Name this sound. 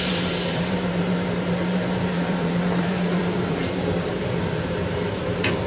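vacuum toilet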